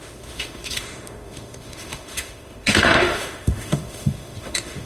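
Knife and raw deer meat being worked on a wooden cutting board: scattered small clicks and taps, with one louder, short burst of noise about three seconds in followed by a few dull knocks.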